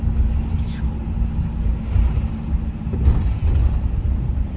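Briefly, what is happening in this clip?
Low rumble of a vehicle driving along a road.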